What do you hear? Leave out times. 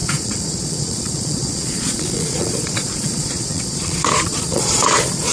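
Handling noise of a small plastic pocket Wi-Fi router: a few light clicks early.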